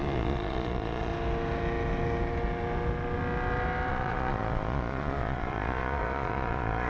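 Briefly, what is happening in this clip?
Motorcycle engine heard from on board while riding, its pitch climbing slowly as it accelerates and dropping back at gear changes a few times, over a steady low wind rumble on the microphone.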